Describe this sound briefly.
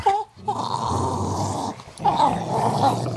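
Dogs growling almost without a break as they play tug-of-war with a rope toy, the growls rising and falling in pitch with a few short pauses. This is play growling during a tussle over the toy.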